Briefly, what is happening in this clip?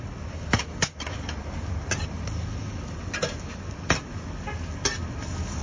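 A metal spatula clicking and scraping against a metal frying pan while turning bean fritters in hot oil.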